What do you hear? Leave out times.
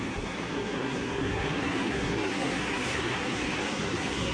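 Strong typhoon wind rushing over the microphone in a steady noisy wash, with the faint whine of a regional jet's engines as it comes in to land.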